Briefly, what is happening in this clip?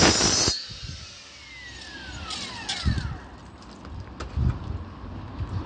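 Stihl battery-powered cut-off saw with a 9-inch diamond blade wet-cutting a stone paving flag, a loud, steady, high-pitched cutting squeal.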